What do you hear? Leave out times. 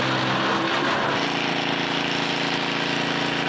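A vehicle engine running.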